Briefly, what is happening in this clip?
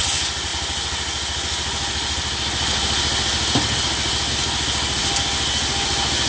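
Sawmill band saw and its drive machinery running with a steady, engine-like drone.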